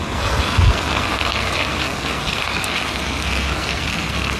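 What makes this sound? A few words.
bicycle tyres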